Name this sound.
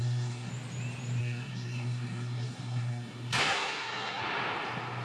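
shotgun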